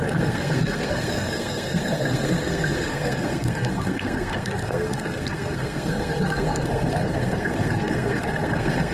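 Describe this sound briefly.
Underwater ambience picked up through a dive camera's housing.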